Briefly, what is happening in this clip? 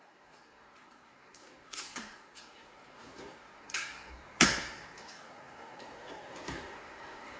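Pneumatic nail gun firing through the door jamb.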